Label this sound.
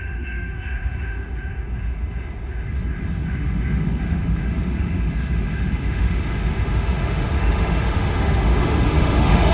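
diesel locomotive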